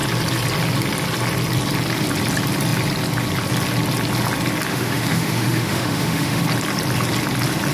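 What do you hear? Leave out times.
Chicken wings frying in hot oil in a pan: a steady sizzle with fine crackles, over a steady low hum.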